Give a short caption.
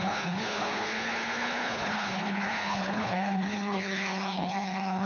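Rally car engines revving hard, their pitch held high for stretches and elsewhere climbing and dropping sharply as the drivers shift gear and lift for corners.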